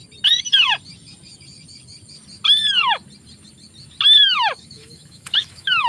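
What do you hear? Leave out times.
White-browed crake calling.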